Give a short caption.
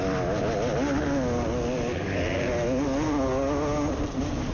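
Motocross bike's engine heard from the rider's helmet camera, revving up and down over and over as the bike is ridden hard around the track.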